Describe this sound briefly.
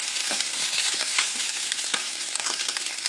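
Fried rice sizzling in an oiled frying pan as it is stirred with chopsticks, a steady hiss with scattered light clicks of the chopsticks against the pan.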